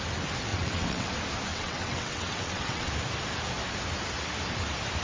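Heavy tropical downpour: rain falling hard on a flooded street, a dense steady hiss with a low rumble underneath.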